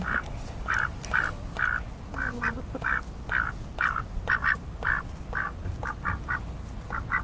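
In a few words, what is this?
duck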